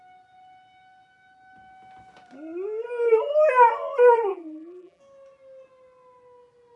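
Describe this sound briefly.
A dog howling in several long, loud howls that fall in pitch at their ends, answering an outdoor tornado warning siren.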